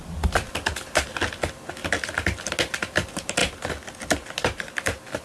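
Cat's claws scratching a corrugated cardboard scratcher: a fast, irregular run of scratchy clicks and scrapes, several a second.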